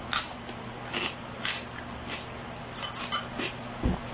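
A person chewing a mouthful of noodles, with faint wet mouth clicks and smacks every half second or so. There is a soft low thump about four seconds in.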